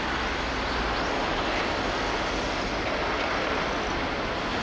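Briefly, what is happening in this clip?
Steady outdoor background rumble and hiss.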